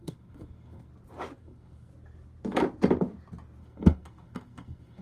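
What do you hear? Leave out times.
A metal whisk and a flour can clink and knock against a mixing bowl as a small child handles them.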